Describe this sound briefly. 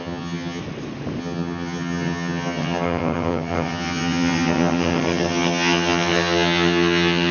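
Motorcycle engine running under wind noise on the microphone.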